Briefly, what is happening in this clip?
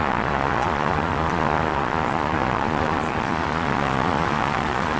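Boeing 747 jet engines, a loud, steady rush as the four-engined jet moves along the runway.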